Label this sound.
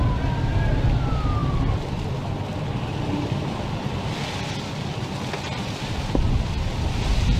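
siren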